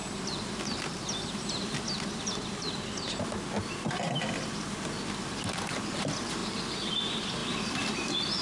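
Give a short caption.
Honeybees buzzing around an opened hive, a steady hum, with scattered knocks and a brief run of quick ticks from the hive boxes and frames being handled.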